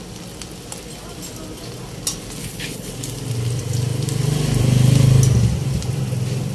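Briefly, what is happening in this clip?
Dried salted fish (dalagang bukid) frying in hot oil in a wok.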